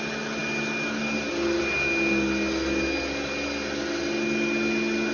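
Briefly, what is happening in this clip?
Eureka Rotomatic Power Team 1743A canister vacuum cleaner running with its power head on carpet: a steady motor hum with a high whine, its pitch shifting slightly as the nozzle is worked back and forth.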